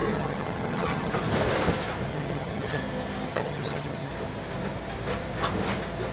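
Case CX225SR excavator's diesel engine running while its bucket works crushed cars down into a scrap trailer, with scattered clanks and scrapes of sheet metal and a louder clank near the end.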